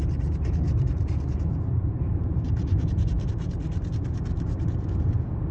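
Lottery scratch-off ticket being scratched in quick, rapid strokes that scrape off the coating. There is a brief pause about two seconds in, then sparser strokes until near the end. A steady low rumble from the moving car runs underneath.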